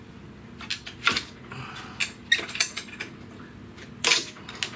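Half a dozen irregular sharp metallic clicks and clinks of hand tools: pliers working hose clamps and hose fittings on an engine.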